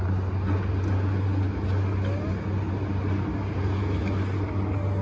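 MTR M-train electric multiple unit pulling out of the station into the tunnel, heard from inside the carriage: a loud, steady low rumble of wheels and traction.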